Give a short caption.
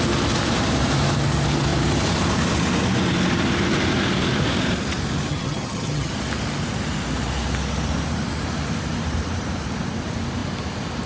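MAN TGS 26.320 garbage truck's six-cylinder diesel engine running as it drives along a wet road, with tyre hiss from the wet surface and rain.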